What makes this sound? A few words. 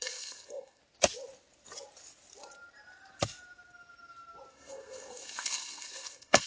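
knocking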